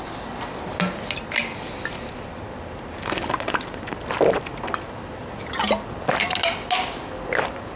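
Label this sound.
clicks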